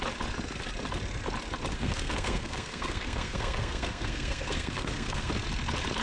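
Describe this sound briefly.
Mountain bike ridden over dirt singletrack: wind rumbling on the camera microphone, with tyre noise and scattered clicks and rattles from the bike over bumps.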